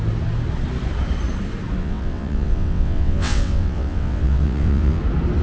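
Street traffic with a city bus's engine rumbling close by, and a short, sharp hiss of bus air brakes about three and a half seconds in, then another near the end.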